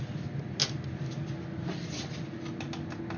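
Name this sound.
cordless drill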